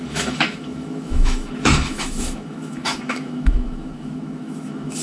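Scattered light clicks and knocks of tools and parts being handled on a metal radio chassis, the sharpest about two seconds in, over a faint steady hum.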